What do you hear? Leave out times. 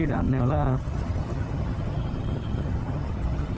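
Motorcycle riding along a busy city street: a steady low rumble of engine and wind, with surrounding road traffic.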